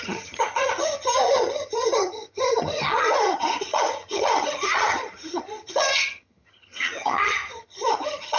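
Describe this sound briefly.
Six-month-old baby laughing in repeated short bursts of giggles, with brief pauses between them.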